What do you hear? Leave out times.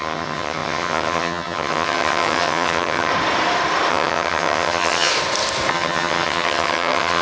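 Rail-lifting work train running.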